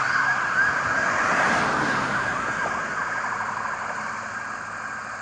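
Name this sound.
ambulance siren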